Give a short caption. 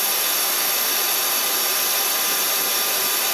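Hwacheon F1300 friction stir welding machine welding AL 3003 aluminium plate, its spinning tool traversing the joint. A steady, even hiss with several high steady whines.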